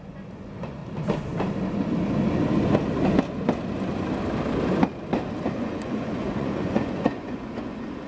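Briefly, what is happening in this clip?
A British Rail Class 121 'Bubble Car' diesel railcar sounds its two-tone horn.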